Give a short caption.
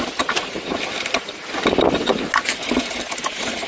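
Sandpaper rubbed by hand over a carved wooden column, in uneven scratchy strokes as it is worked into the carving. A few sharp clicks are mixed in.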